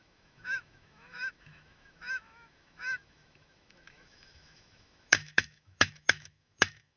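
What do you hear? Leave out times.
Canada goose honks and clucks from a hunter's goose call: first a fast run of clucks.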